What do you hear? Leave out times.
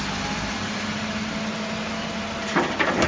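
Heavy diesel engines of a farm tractor and a tracked excavator idling with a steady low hum.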